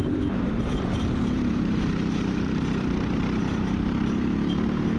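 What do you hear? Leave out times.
Briggs & Stratton LO206 four-stroke single-cylinder kart engine racing at full throttle, loud and close, its note climbing steadily down the straights.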